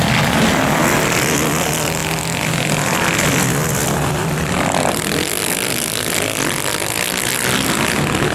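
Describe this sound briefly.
Several racing quad bikes' engines revving hard, the pitch climbing and dropping again and again with the throttle as the quads ride by over the dirt track.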